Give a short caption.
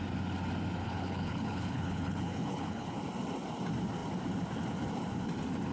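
Kubota DC-70 rice combine harvester running steadily as it cuts, its diesel engine and threshing gear humming and growing gradually louder as it comes closer.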